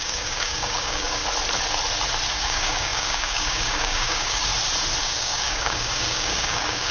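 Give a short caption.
Potato puri deep-frying in hot oil in a wok.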